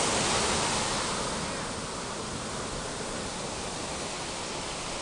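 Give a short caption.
Ocean surf breaking on a sandy beach.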